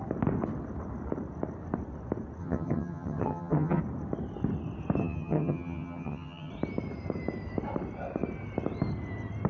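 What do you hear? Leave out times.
Fireworks going off.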